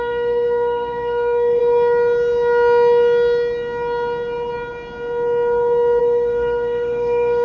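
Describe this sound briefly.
ASC T-128 rotating tornado siren sounding its steady Alert signal: one held tone that does not change pitch, swelling and fading as the turning horn sweeps past.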